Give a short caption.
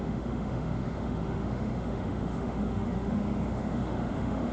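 Semi-trailer trucks driving past slowly: a steady diesel engine drone.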